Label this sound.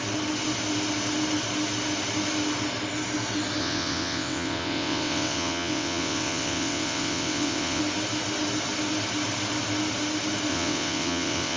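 fume extractor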